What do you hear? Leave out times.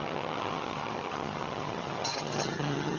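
Street-stall ambience.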